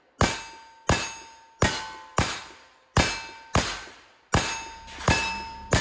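A rapid string of nine shots from a pair of Ruger New Model Single-Six .32 H&R revolvers loaded with black powder, a little under a second apart, each sharp report followed by the ringing clang of a hit steel target.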